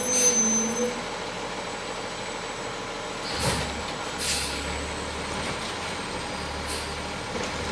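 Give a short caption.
Garbage truck's diesel engine running, its low rumble swelling in spells, with several short, sharp air-brake hisses and clunks as it works its way along the yard-waste carts.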